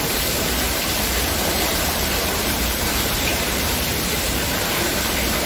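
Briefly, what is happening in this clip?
Steady rushing of a fast-flowing stream through a narrow rock gorge, running high after rain, with water dripping from the rock walls.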